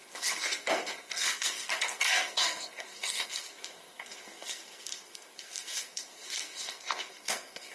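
Irregular clicks, taps and short rustling scrapes of handling and moving about, with the sharpest knock about two seconds in and another single click near the end.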